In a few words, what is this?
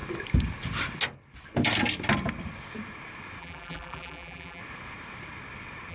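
boat hull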